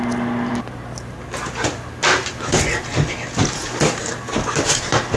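A steady low hum cuts off just under a second in. Irregular sharp knocks and thumps follow, some close together, the loudest about two seconds in.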